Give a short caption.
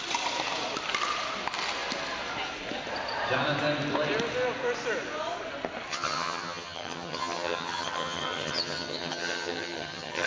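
Reverberant indoor sports-hall din: many voices talking indistinctly, with scattered sharp pops of pickleball paddles striking plastic balls on the surrounding courts.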